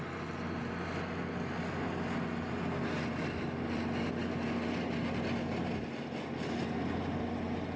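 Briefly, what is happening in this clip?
John Deere 4650 tractor's 466-cubic-inch six-cylinder diesel running steadily under load while its PTO drives a 3975 pull-type forage harvester chopping alfalfa, a constant engine drone under the harvester's steady whir.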